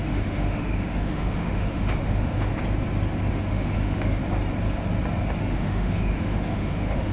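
A fishing boat's engine running with a steady low hum.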